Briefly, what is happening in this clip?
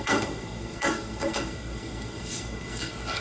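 Torque wrench ratcheting in short strokes on the driveshaft bolts of a Ford E350, with irregular metallic clicks and clinks of the tool on the fittings as the bolts are tightened to 55 ft-lb.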